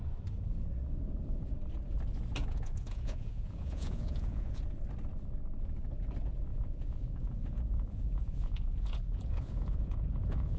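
A Subaru car, heard from inside the cabin, ploughing through deep snow: a steady low rumble from the engine and tyres, with many scattered knocks and thumps as the car jolts along.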